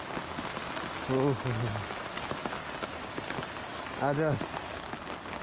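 Steady rain falling on vegetation and the ground, an even hiss with no let-up.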